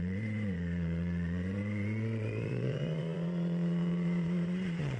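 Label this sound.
motorcycle engine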